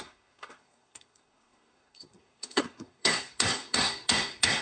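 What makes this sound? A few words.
hammer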